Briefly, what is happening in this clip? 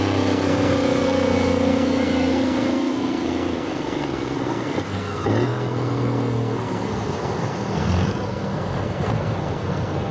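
Antique Case tractor engine pulling a weight-transfer sled under heavy load.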